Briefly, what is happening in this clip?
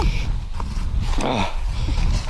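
Heavy low rumbling and buffeting on the camera microphone.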